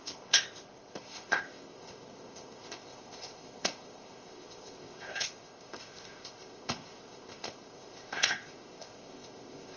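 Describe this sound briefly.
Mile Marker manual locking hub on a Jeep CJ7's front axle being worked by hand: scattered sharp clicks and light knocks as the hub is turned and its parts snap into place.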